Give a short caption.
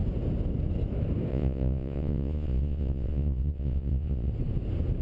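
Wind buffeting the microphone of a body-worn action camera on a skier going downhill, a steady low rumble, with skis scraping over packed snow underneath.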